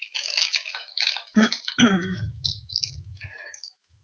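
Candy-bar wrapper crinkling and crackling as it is handled and opened. About one and a half and two seconds in come two louder knocks, followed by a brief low rumble.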